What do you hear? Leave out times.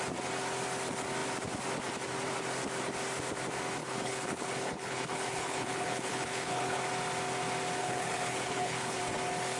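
Honda 50 hp four-stroke outboard running at a steady cruising speed, its even hum holding one pitch over a constant rush of wind and water as the boat moves.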